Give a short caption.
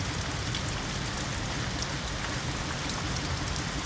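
Steady rain falling on shrubs, a lawn and a wet street.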